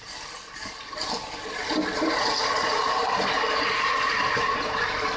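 Soaked rice poured into a hot pressure cooker of fried black chickpeas, the wet grains sizzling in the oil; the sizzle builds about two seconds in and then holds steady, with a few light knocks of the bowl or ladle against the cooker early on.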